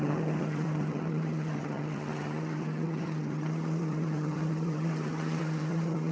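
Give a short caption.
Inflatable motorboat's engine running steadily at speed, with wind buffeting the microphone and water rushing past the hull.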